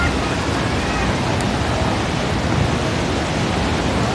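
Steady rushing of a river's white-water rapids pouring over and between boulders.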